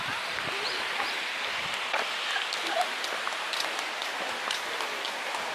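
Footsteps of a walker on a park path, a run of small sharp ticks with one louder click about one and a half seconds in, over a steady background of faint distant voices.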